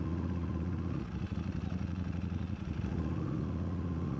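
Ducati Panigale V4 S's V4 engine pulling at low road speed, a steady low drone that dips briefly about a second in and again just before three seconds, then picks back up.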